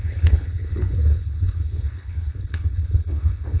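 Wood stove fire drawing air through the firebox: a steady low rumble of the draft, with a few sharp crackles from the burning logs. The stove is "breathing", a good draw that shows the flue pipe is clear again after being plugged with creosote.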